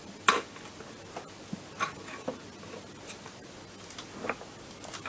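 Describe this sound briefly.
Scattered small clicks and taps of hands handling small scooter engine parts while a dust cover is worked into place.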